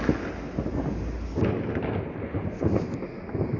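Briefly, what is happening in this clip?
Many fireworks going off across a town at once.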